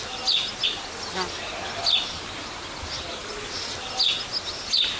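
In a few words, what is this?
bird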